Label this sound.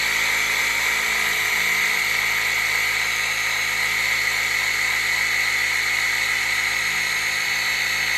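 air compressor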